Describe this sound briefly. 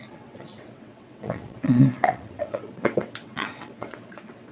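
Person drinking water from a plastic bottle. Quiet swallowing.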